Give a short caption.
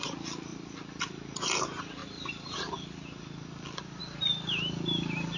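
Close-up eating sounds: clicks, smacks and wet chewing, scattered irregularly.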